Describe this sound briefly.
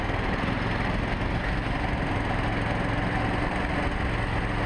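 Racing kart's engine running under load at speed, heard from a camera mounted on the kart, as a loud, steady, dense noise with little change.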